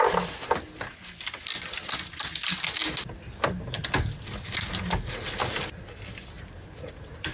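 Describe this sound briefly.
Hand ratchet clicking in quick runs, with metal tools clinking on engine parts as bolts are worked loose.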